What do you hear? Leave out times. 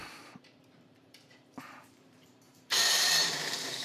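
New electric starter on a John Deere 1032D snowblower's engine, pressed in several short bursts to crank it with the spark plug out, so it spins without firing.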